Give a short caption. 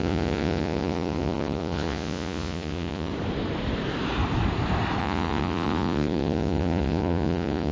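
Ocean surf breaking and washing up the beach in a steady rush, with wind buffeting the microphone.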